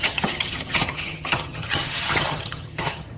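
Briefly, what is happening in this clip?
Paper banknotes and cash envelopes being handled.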